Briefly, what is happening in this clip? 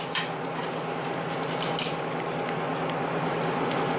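Metal clinks and clicks as the metal bar and its screws are handled and fastened back onto a Braillo magnet rack with a hand tool. The clinks are scattered and come mostly in the first two-thirds. A steady hum runs underneath.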